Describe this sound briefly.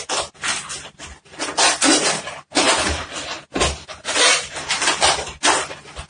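Latex modelling balloons squeaking and rubbing against each other in irregular short bursts as they are twisted and shaped by hand.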